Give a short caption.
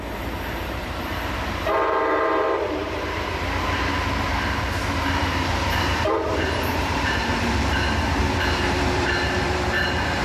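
Amtrak Downeaster passenger train pulling into the station behind a GE P42DC diesel locomotive. The horn sounds a short note.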